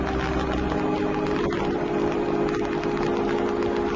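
A steady hum of several held low tones, with a deeper rumble underneath that drops away about a second in.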